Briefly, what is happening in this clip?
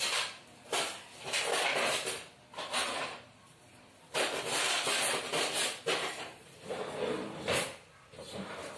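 A spoon stirring and scraping through grated green papaya in a large aluminium pot of water, knocking against the pot in repeated clattering bursts.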